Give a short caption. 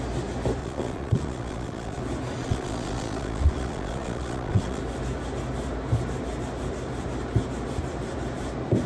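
Wooden rolling pin rolling chapati dough out on a wooden board.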